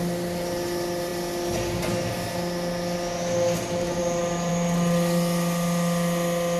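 Hydraulic briquetting press for copper flakes and granules running: steady hum of its hydraulic pump and motor, with a couple of faint clicks midway.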